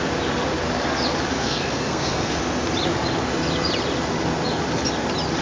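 Small birds chirping repeatedly in short, quick downward chirps over a steady outdoor background hiss.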